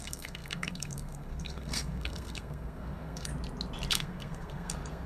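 Ladle scooping kimchi stew from a stainless steel pot into a bowl: soft dripping and squishing of the broth, with a few light clicks of the ladle against the pot.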